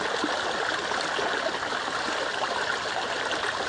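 Shallow rocky stream flowing over stones, a steady trickle.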